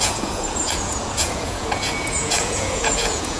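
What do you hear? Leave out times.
Kit-built Chiltern model steam beam engine running on steam from a small gas-fired boiler.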